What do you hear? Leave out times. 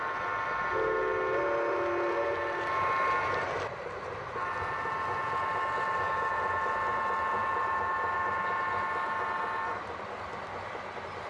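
Model train locomotive sound system sounding three long horn blasts.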